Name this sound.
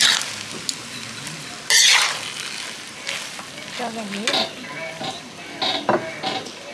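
spatula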